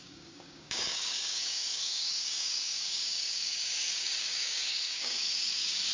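Safety valve on a small vertical live-steam boiler popping open about half a second in: a sudden, loud steam hiss that then holds steady as the valve vents boiler pressure.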